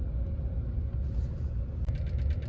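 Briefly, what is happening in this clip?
Steady low engine and road rumble inside a coach bus cabin.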